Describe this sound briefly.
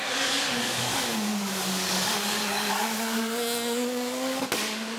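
Rally cars driven flat out on a stage, one clip after another: engines revving hard, pitch rising and dropping through gear changes as each car passes. The clips are cut together with several sudden breaks.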